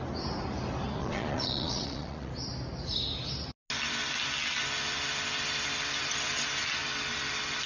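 Low rumbling noise with a few short high chirps. After a brief cut about three and a half seconds in, an electric toothbrush runs with a steady buzzing hiss as it is held against a parrot's head.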